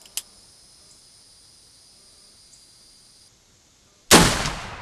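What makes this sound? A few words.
revolver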